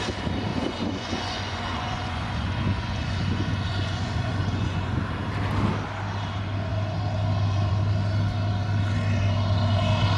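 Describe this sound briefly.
Claas Jaguar 850 self-propelled forage harvester working, chopping grass from a windrow and blowing it through its spout into a trailer. A steady, loud machine drone with a constant deep hum, with the engine of the tractor running alongside.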